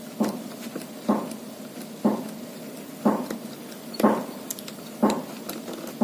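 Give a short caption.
Precision screwdriver turning a screw in a Dell Precision 5520 laptop display hinge.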